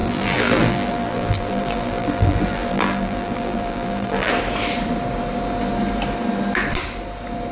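The front-panel controls of an RB3000D glue dispenser being handled by hand: a few sharp clicks, two of them close together about seven seconds in, and a couple of soft rushing sweeps, over a steady hum.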